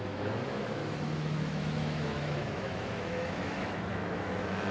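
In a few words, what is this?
vehicle engine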